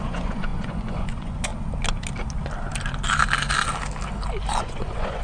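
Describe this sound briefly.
Close-up eating sounds.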